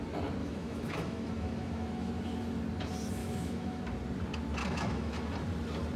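Caterpillar 320D hydraulic excavator's diesel engine running steadily under load while digging, with a few sharp knocks of the bucket against rock, the loudest a little after halfway.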